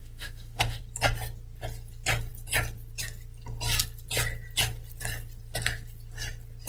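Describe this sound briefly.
Silicone spatula stirring a stiff, gritty play-dough mixture of flour, salt and coffee grounds in a metal mixing bowl.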